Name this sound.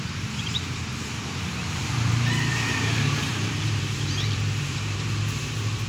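vehicle engine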